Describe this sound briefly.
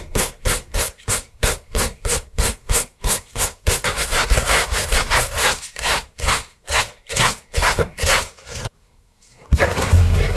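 A brush scrubbing a muddy sneaker back and forth. Scattered rubs and knocks come first.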